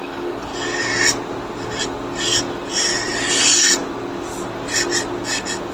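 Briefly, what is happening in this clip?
Felt-tip whiteboard marker drawing on paper: a few longer scratchy strokes.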